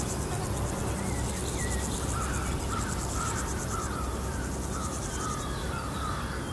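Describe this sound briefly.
Countryside insect ambience: crickets and other insects chirping steadily.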